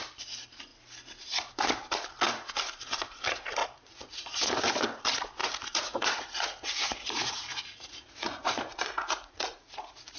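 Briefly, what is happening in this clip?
Stiff paper index cards being handled and shuffled by hand, sliding and flicking against each other: an irregular run of quick papery clicks and rustles, denser in a couple of stretches.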